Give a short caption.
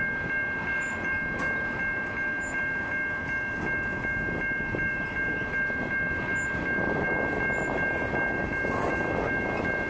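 Freight train of flatcars and tank cars rolling past close by: a steady rumble of wheels on the rails, swelling and easing, with a steady high whine over it.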